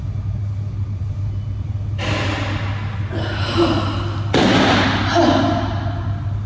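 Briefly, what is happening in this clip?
A steady low hum throughout.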